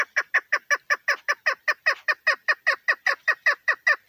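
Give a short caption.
Caged chukar partridge hen calling: a few scattered notes.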